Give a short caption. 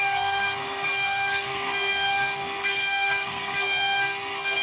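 CNC router spindle at 24,000 rpm running a 6 mm two-flute end mill through beech wood: a steady high whine with the rough noise of the cut.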